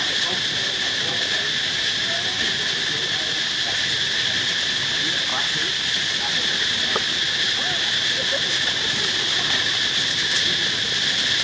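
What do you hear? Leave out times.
Steady insect chorus: a continuous high-pitched drone that neither rises nor falls, with faint scattered ticks over it.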